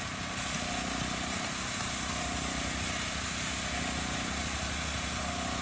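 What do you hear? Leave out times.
A small engine running steadily.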